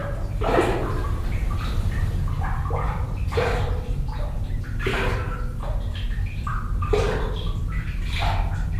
Meyersche Stollen, Aarau, Schweiz - Water with train in Meyersche Stollen
Third recording of the water, this time the trains of the main station above this old tunnel are audible (binaural).